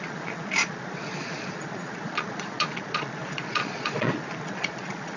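Irregular small clicks and ticks of a Phillips-head screwdriver backing the screws out of a wheelchair's armrest pad, with one louder knock about four seconds in.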